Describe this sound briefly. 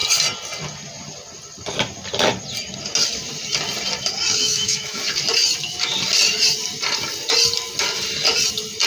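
Flat steel spatula stirring sugar syrup in a steel pot, scraping across the metal bottom with small clinks and knocks. The sugar is being dissolved in the water to make the syrup (chashni).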